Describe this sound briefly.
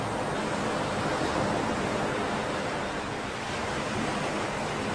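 Ocean surf breaking and washing up onto a beach: a steady rushing that swells and eases gently.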